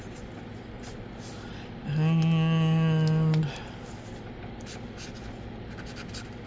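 Marker tip stroking across paper, faint light scratching as a name is written. About two seconds in, a steady one-note hum from a person lasts about a second and a half.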